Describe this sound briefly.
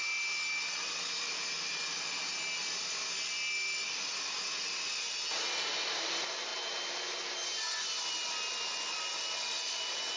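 Benchtop table saw running with a steady motor whine as its blade cuts boards, ripped along the fence and crosscut on a sled.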